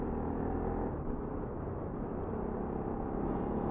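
Bajaj Pulsar NS200's single-cylinder engine running steadily while the bike is ridden along at low speed, mixed with wind and road noise.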